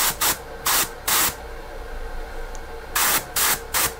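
Airbrush spraying primer in short bursts: about four quick sprays in the first second and a half, then three more a little before the end, as the light is built up on one side of a miniature.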